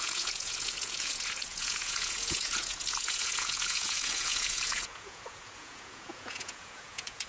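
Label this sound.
chicken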